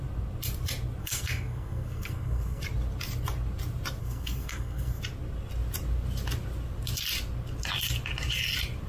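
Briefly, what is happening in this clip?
Scattered small clicks and crackles from hands handling a clear plastic compartment box and pressing clay and fingers into slime strewn with sequins and foam beads, over a low steady hum.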